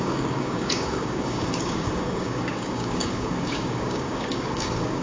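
Wet clicks and squishes of eating by hand: rice and fish curry being mixed and chewed, with lip smacks, over a steady background noise.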